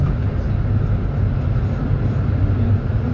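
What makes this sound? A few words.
bus engine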